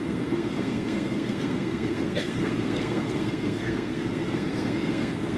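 Steady cabin roar of a Boeing 737-800 on approach, heard from a window seat: its CFM56-7B engines and the airflow over the fuselage.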